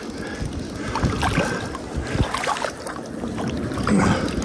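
Wind on the microphone over the flowing river, with rustling of a jacket and gloves as a fly rod is held against a hooked fish; one short louder noise near the end.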